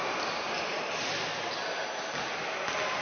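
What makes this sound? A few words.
basketball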